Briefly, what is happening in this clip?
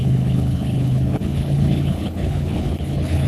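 Jet boat engine running as the boat powers up through river rapids.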